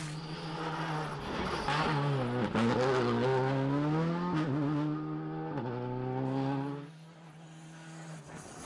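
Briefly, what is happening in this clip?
Rally car engines revving hard and falling back through gear changes as the cars brake and accelerate through tight bends, one car after another.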